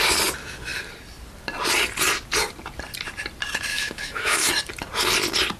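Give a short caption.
A man coughing in a string of fits and clearing his throat, having drawn in too hard while sipping piping-hot doenjang jjigae from a spoon.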